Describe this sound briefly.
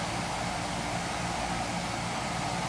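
Garden fountain running: a steady rush of splashing water over a low, even hum.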